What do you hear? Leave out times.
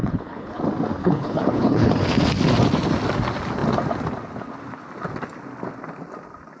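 Two loaded gravel bikes rolling past over a rough stony track.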